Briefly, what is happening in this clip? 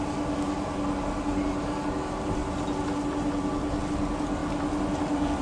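Chairlift top-station machinery running with a steady, pitched mechanical hum.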